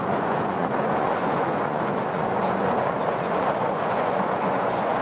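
Jet engines of a four-engined Boeing 747 freighter running on the runway, heard from behind as a steady, even rushing noise that neither rises nor falls.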